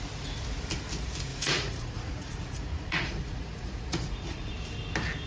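Kitchen knife cutting a red onion on a plastic cutting board: about five separate knocks of the blade on the board, two of them louder, over a low steady background hum.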